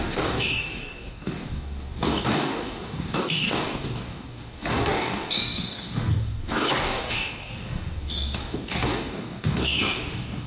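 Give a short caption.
Squash rally.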